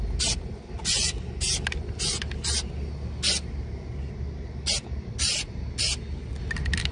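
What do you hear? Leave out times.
Aerosol can of black spray paint sprayed in many short hissing bursts.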